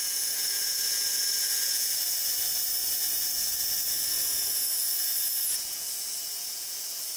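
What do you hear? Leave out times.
Portable band saw cutting 1/8-inch-wall aluminum rectangular tube: a loud, high-pitched whine of the blade in the metal, which drops and comes back abruptly several times as the cut goes on.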